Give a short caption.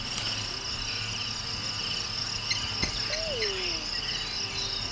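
Steady insect chorus, crickets or similar, chirring without a break: a high continuous trill over a lower pulsing one.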